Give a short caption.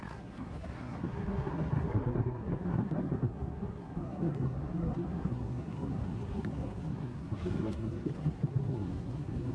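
Heavy summer rain falling steadily.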